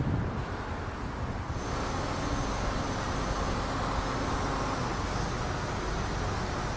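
Daihatsu Wake kei car on the move: steady road and engine rumble. About one and a half seconds in, a brighter hiss with a thin high whine joins and holds steady to near the end.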